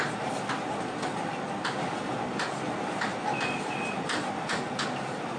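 Chalk writing on a blackboard: a dozen or so irregularly spaced taps and scrapes as the letters are formed, with two short high squeaks about two-thirds of the way through.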